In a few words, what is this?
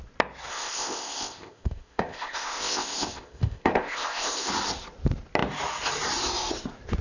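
hand plane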